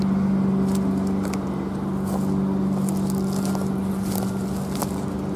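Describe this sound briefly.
Footsteps crunching on gravel track ballast, over a steady low hum.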